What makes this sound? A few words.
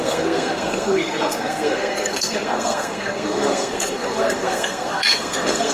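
cutlery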